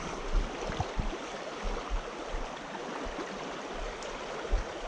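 Shallow creek water running over a cobble streambed: a steady babble.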